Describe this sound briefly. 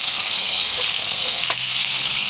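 Pieces of barracuda frying in hot oil in a pot over a charcoal fire: a steady sizzle.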